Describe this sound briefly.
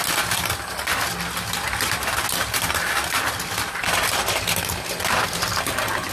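Steel marbles running through a Gravitrax plastic marble run: a continuous rolling rattle along the rails and tracks, with frequent sharp clicks as the balls drop onto and knock against the plastic pieces.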